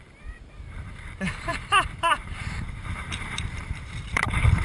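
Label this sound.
skis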